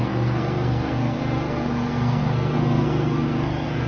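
Zero-turn riding lawn mower's engine running steadily while mowing a lawn, a continuous engine hum.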